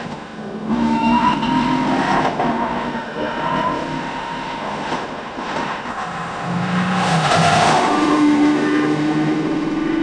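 Rally car engines at full throttle on a tarmac stage, revving and changing gear as the cars climb past. About six seconds in, the engine note drops and changes as another car takes over.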